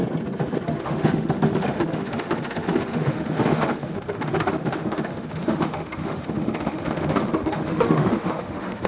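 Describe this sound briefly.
Cassava being ground.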